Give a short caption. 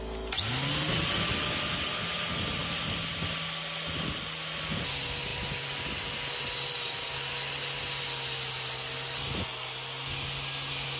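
Electric power tools grinding rust off steel: a drill spinning a small abrasive wheel and an angle grinder with an abrasive disc, in several joined takes.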